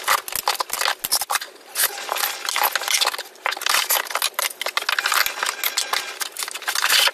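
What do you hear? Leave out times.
Flat-pack furniture unboxing and assembly sounds played back greatly sped up.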